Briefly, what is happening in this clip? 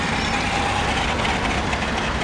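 Helion Dominus 10SC, a brushed-motor 1/10 RC short-course truck, driving across a wet dirt field.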